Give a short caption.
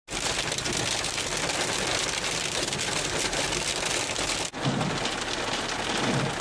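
Rain hitting a vehicle's roof and windshield, heard from inside as a steady, loud hiss.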